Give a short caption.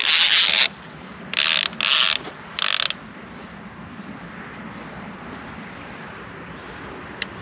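Baitcasting reel's drag ratcheting out line in short bursts as a hooked wels catfish pulls against the bent rod.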